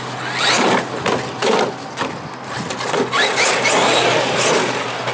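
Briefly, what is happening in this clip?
Traxxas X-Maxx electric RC monster truck driving on asphalt: its brushless motor whines, rising and falling in pitch with bursts of throttle, over tyre noise.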